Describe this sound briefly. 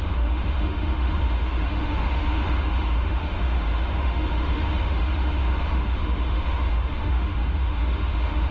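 Motorcycle being ridden, its engine running steadily under a heavy low rumble of road and wind noise, with no change in pace.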